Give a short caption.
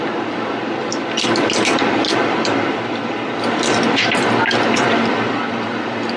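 Metal fork tines tapping and scraping on a plastic cutting board as they crimp the edge of an empanada, in several short clusters of clicks over a steady background hum.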